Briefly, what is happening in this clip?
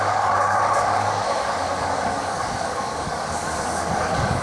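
Class 242 electric locomotive hauling passenger coaches toward the listener: a steady rumble of wheels on rail.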